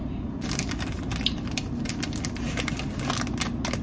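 Crinkling and crackling of cheese-slice packaging as slices are peeled off and handled: a quick, irregular run of sharp crackles that starts about half a second in.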